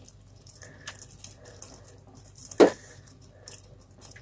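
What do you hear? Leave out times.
Metal tongs turning sauce-coated fried fish in a pan: faint soft squishing and small clicks.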